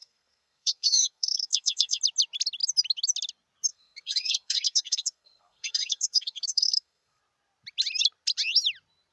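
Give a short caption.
Wild European goldfinch singing: a steady run of short, high twittering phrases separated by brief pauses.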